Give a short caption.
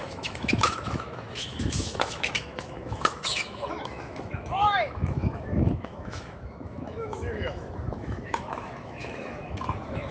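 Sharp pops of pickleball paddles striking the hard plastic ball, coming irregularly through a rally, over a background of distant voices.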